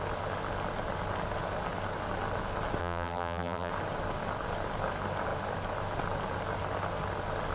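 Steady hiss with a low hum from the worn soundtrack of a 1940 film print; nothing else sounds.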